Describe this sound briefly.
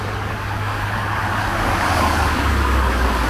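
Street traffic: a motor vehicle approaching.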